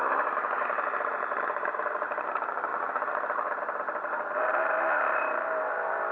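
Small moped engine running at low speed, with the engine note climbing about four and a half seconds in.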